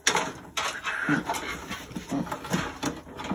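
Rustling and light clicking of a front-panel cable being handled and seated on a motherboard header inside a PC case, with a few brief, faint voice-like sounds.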